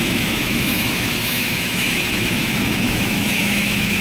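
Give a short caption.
Vertical milling machine running with a fly cutter taking a cut across a steel hydraulic shaft to mill wrench flats: steady machine running with a hissing cutting sound that swells and fades several times.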